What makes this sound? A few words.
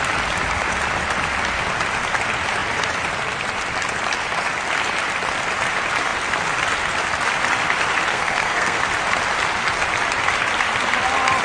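audience applause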